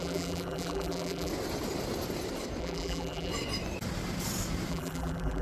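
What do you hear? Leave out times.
New York City subway trains running through underground stations: a loud, steady rumble of steel wheels on rail, with brief high wheel squeals.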